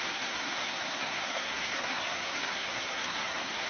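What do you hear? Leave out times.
A shallow mountain creek rushing and splashing over rocks.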